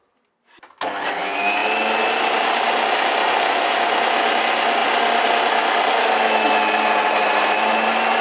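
Electric kitchen blender blending fruit for juice: after about a second and a half of near silence the motor starts and runs loudly and steadily at one pitch, beginning to wind down right at the end as it is switched off.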